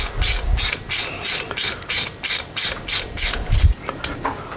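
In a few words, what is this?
ratchet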